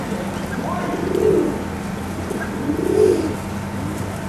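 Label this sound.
dove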